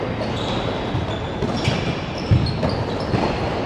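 Futsal being played in a large sports hall: a ball struck and bouncing on the court, with a sharp knock about two and a half seconds in and another near the end, and short high squeaks of shoes on the court, all echoing in the hall.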